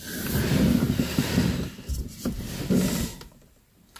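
Soft, noisy breath and rustling close to a phone's microphone, with a few faint knocks in the second half.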